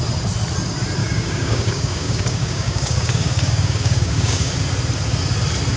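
Motorbike engine running steadily at idle: a constant low rumble.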